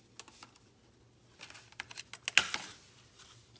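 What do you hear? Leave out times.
Thin plastic clamshell strawberry container being handled and its lid pulled open.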